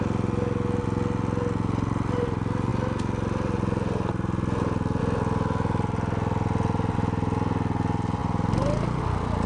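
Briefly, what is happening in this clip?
Walk-behind tractor engine running steadily while hauling a power barrow loaded with firewood.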